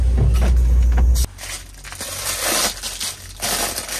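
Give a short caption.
MAN TGX 18.510 truck's six-cylinder diesel running.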